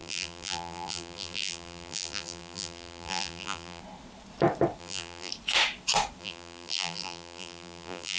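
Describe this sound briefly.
Masking tape and foil crinkling as small strips of tape are wrapped and pressed around a rolled-foil body with floral wire legs.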